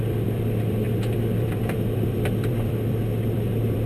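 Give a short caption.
Twin General Electric CT7 turboprop engines and propellers of a Saab 340, heard from the cockpit as a steady droning hum.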